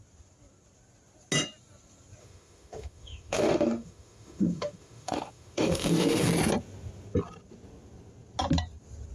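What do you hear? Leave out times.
Clinks, knocks and scrapes of an aluminium cooking pot, its lid and metal utensils as macaroni is dished onto a plate: a few separate sharp clatters.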